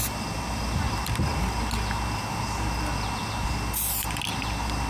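Aerosol spray paint can hissing in short bursts: one burst ends just after the start and another brief one comes about four seconds in, with a few faint clicks between.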